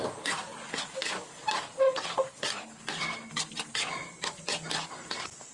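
Steel spatula scraping and knocking against a wok while stirring a thick, steaming curry: a quick run of clinks and scrapes, with one louder ringing clang about one and a half seconds in. The stirring stops near the end.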